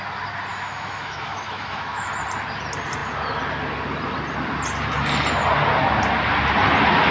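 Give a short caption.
A vehicle passing on the road.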